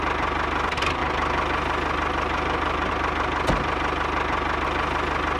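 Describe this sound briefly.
Small electric motor of a homemade miniature tractor running with a steady hum and whine and an occasional click.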